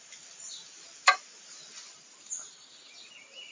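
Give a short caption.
Sharp knocks of a hand tool striking and cutting into green bamboo poles, in short clusters with pauses between, over birds chirping in the background.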